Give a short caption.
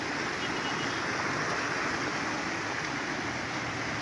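Floodwater running fast across a flooded street: a steady rush of flowing water.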